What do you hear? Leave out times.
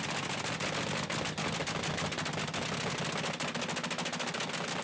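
Supercharged front-engine dragster's engine running steadily through open zoomie headers: a loud, dense, rapid crackling exhaust note. It is fuelled without nitro.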